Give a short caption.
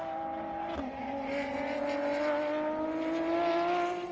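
Ferrari race car engine accelerating hard.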